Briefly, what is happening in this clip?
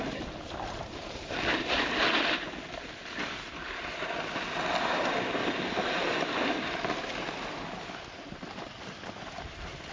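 Wind rushing over the camera microphone while a snowboard slides and scrapes over groomed snow, rising and falling in loudness with the rider's speed and turns.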